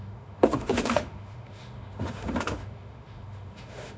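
Cardboard shipping box being handled and moved aside, giving two short bursts of scraping and rustling, about half a second in and again about two seconds in.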